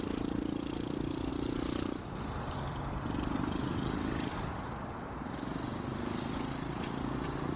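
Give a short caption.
Turbocharged 10-horsepower Kohler diesel engine driving a go-kart through a CVT torque converter, running hard with its pitch rising and falling as the kart speeds up and slows.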